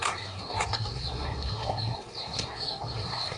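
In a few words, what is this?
tape rewinder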